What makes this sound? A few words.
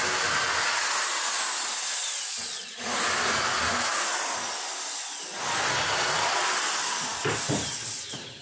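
drill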